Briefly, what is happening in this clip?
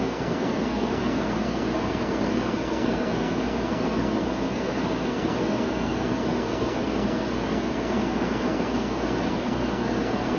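Steady hum and hiss of a running fan-type appliance, with a few faint unchanging tones in it.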